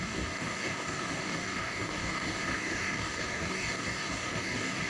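Jura E8 super-automatic espresso machine frothing milk through its fine foam frother for a cappuccino: a steady machine hum and hiss with a faint high whine.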